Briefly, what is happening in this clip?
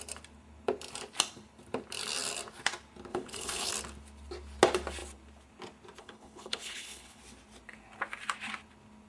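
Handheld adhesive tape runner drawn across card stock and vellum in short scratchy strokes, mixed with sheets of paper and card being handled and pressed down, and now and then a light tap.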